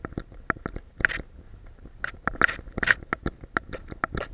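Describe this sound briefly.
A Boston Terrier digging in loose soil under a bush to bury a bone: a rapid, uneven run of scratching and scraping as paws and nose work the dirt and twigs.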